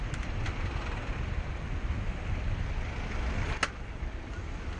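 Road traffic noise heard from a bicycle riding between cars, with wind rumbling on the action-camera microphone. A couple of light clicks early on and one sharp click a little before the end.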